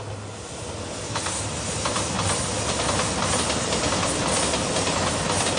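A JR Shikoku 2700 series diesel limited express train approaching and passing, growing louder over the first two seconds. A steady rushing noise is overlaid with the wheels clicking over the rail joints.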